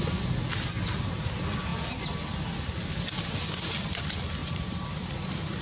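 Outdoor ambience: two short high chirps about a second apart, with a few sharp clicks and light rustles over a low steady rumble.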